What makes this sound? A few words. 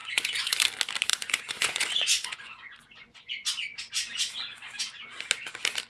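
foil packet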